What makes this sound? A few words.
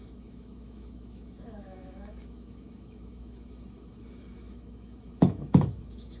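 hands rubbing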